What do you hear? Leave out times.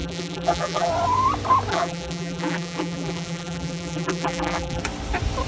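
A small flock of hens clucking, with three bouts of wavering, drawn-out calls.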